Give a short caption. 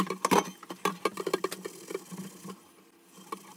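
A stainless steel pot being scrubbed and rinsed in a stainless steel sink: irregular metal clanks, knocks and scrapes against the sink, with sloshing water.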